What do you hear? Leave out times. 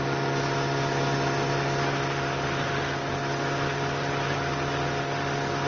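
Vehicle engine running steadily at cruising speed, a constant hum that holds one pitch, with wind and road noise over it.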